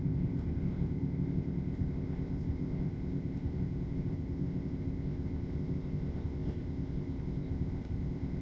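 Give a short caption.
Steady cabin noise of a passenger jet airliner descending on approach: a constant low rush of engines and airflow past the fuselage, with a faint steady whine on top.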